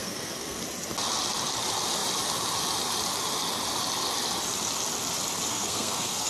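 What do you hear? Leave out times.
Sliced boletus mushrooms sizzling in oil in a small camping pot.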